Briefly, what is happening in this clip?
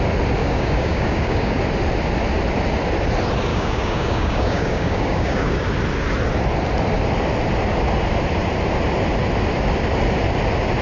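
Steady rush of turbulent tailwater churning below a dam.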